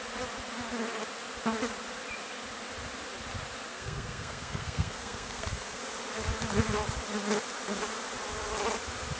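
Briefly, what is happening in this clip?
Flies buzzing around a roadkill wombat carcass, a steady drone that wavers in pitch.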